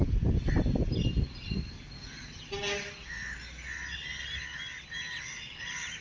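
Low gusts of wind rumbling on the microphone for the first second and a half. Then small birds chirping in a quick repeated run, about two chirps a second.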